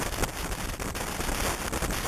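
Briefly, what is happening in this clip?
Strong wind buffeting the microphone on an open ferry deck: a heavy, unsteady low rumble that rises and falls with the gusts.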